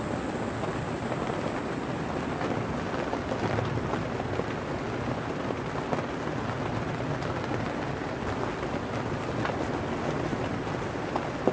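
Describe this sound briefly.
Steady rain heard from inside a tent, with scattered louder drops tapping.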